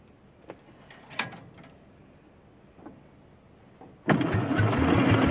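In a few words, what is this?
engine starter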